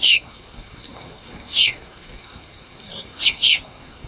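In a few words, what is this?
house finch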